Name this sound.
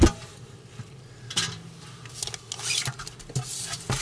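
mailbox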